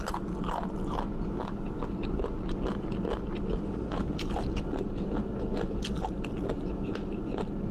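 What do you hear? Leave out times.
A person chewing boneless chicken feet in chili sauce, close to the microphone: steady chewing with many small sharp clicks.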